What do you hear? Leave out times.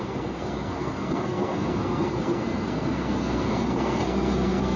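Argo Parahyangan passenger train's coaches rolling past on the rails, wheels rumbling with scattered clicks over the track.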